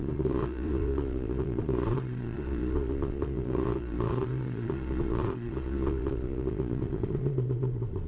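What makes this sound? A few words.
snowmobile engine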